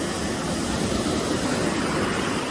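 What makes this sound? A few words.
ocean waves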